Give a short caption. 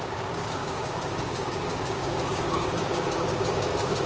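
Engine of a 15-inch-gauge miniature diesel-style locomotive running with a fast, even pulse, growing louder as the train approaches and passes.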